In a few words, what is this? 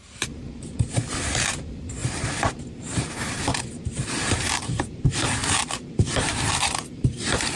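kinetic sand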